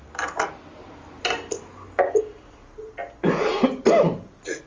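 A person coughing and clearing their throat in a string of short bursts, the longest a little past the middle.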